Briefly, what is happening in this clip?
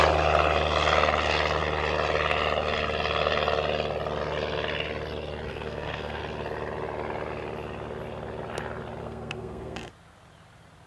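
Cessna 172's piston engine and propeller at takeoff power as the plane climbs away: a steady drone with a low multi-tone hum that slowly fades with distance.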